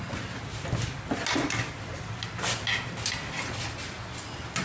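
Scattered clinks and knocks of dishes and utensils being handled, a few sharp ones, the loudest about one and a half seconds in.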